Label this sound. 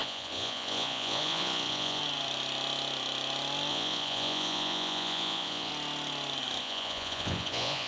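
chainsaw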